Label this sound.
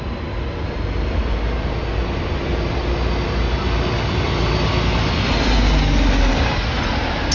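truck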